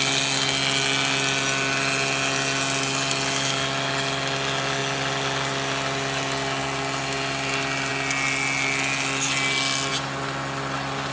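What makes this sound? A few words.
jointer planer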